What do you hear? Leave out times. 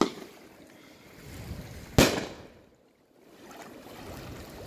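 Aerial fireworks shells launching and bursting one after another.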